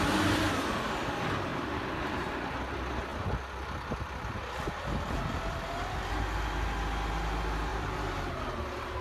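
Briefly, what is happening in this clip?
Diesel engine of a Texoma 900T crawler rotary drill running under changing load as the auger drills and is lifted out full of soil, the engine note stepping up and down with a whine that glides up and down.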